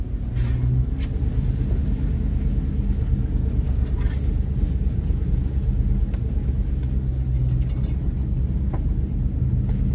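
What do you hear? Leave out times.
Chevrolet Silverado pickup driving slowly down a dirt trail: a steady low engine and road rumble that swells and eases, with a few faint knocks from the truck working over the rough ground.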